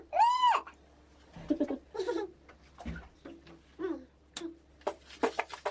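A young child's wordless high-pitched vocal sounds, including one long squeal that rises and falls about half a second in, with a few sharp clicks and taps in between.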